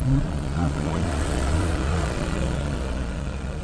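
A passing motor vehicle: a rushing sound that swells to a peak about midway and then fades, over a steady low hum.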